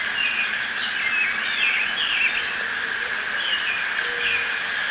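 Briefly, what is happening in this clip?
Birds chirping and singing many short, quick notes over a steady high-pitched hum.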